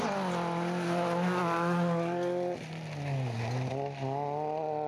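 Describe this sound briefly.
Racing hatchback's engine at high revs on a dirt autocross track.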